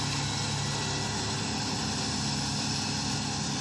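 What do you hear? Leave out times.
Combine harvester's diesel engine and threshing machinery running steadily while it harvests barley.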